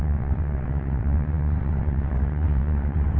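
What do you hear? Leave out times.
Steady low rumble of road traffic on an elevated highway.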